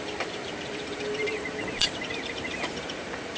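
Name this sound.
pellet rifle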